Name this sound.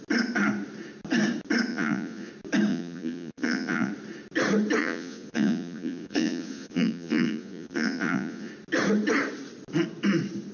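cough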